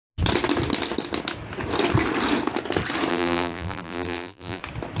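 Chunky plastic toy building blocks clattering in a dense rattle of knocks and clicks as they tumble onto a hard floor and are swept together by hand.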